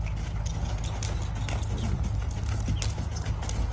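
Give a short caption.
A ridden horse's hooves beating steadily on arena sand at a brisk gait, a continuous run of quick hoofbeats over a low steady rumble.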